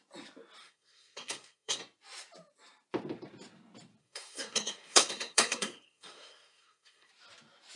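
A man's strained grunts and heavy breaths as he struggles with a 50 kg barbell on a bench press and fails the lift. About four and a half to five and a half seconds in comes the loudest stretch, with a few sharp knocks as the tipping bar hits the bench and rack.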